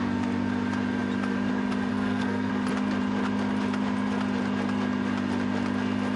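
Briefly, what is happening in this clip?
Engine of a riding rice transplanter running steadily while it plants seedlings in a flooded paddy, with a light regular ticking over the hum.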